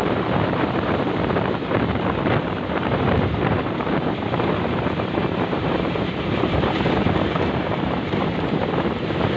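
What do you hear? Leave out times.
Motorcycle riding along a road, its engine running under heavy wind noise on the microphone.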